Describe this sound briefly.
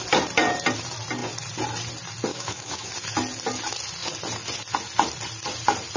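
Beaten egg poured into hot mustard oil in a non-stick frying pan, sizzling as it fries.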